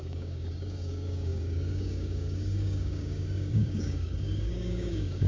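An engine running steadily in the background, an even low hum with no rise or fall.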